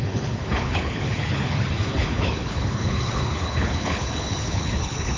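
Hiroshima Electric Railway 5000-series Green Mover, an articulated low-floor tram, passing close by on street track. Its running gear gives a steady low rumble with a few sharp knocks from the wheels on the rails. From about three seconds in, a high steady whine and a slowly falling tone join it.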